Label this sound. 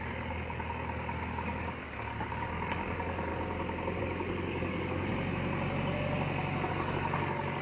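backhoe engine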